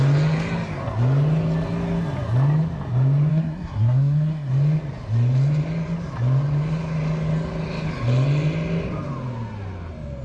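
Toyota pickup's diesel engine under heavy load, revving up and dropping back again and again, about once a second, as it drags a bulldozer track across dirt. It fades toward the end as the truck pulls away.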